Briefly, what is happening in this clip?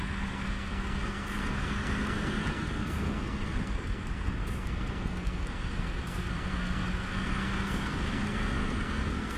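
Sport motorcycle engine running at road speed, heard from on board with heavy wind and road rush; its pitch dips and climbs a few times.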